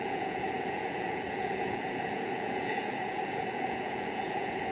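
Steady, even background hiss with a faint high steady tone running through it; no distinct sound from the plastic tool cutting into the soft dough stands out.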